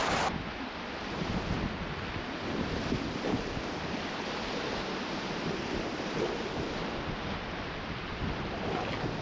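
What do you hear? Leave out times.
Whitewater rushing and splashing around an inflatable raft running a river rapid, with wind buffeting the microphone.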